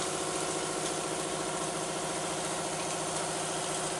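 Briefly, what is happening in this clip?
FJZ-4 vial powder filling, stoppering and capping machine running: a steady mechanical hum of several even tones with a fast, even pulsing through it, and a few faint clicks.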